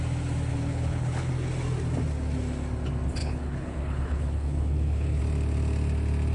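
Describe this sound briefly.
Kato excavator's diesel engine running steadily under work.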